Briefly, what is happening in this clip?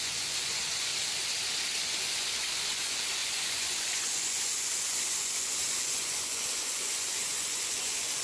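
Waterfall pouring into a shallow rock pool: a steady, unbroken rush of falling water.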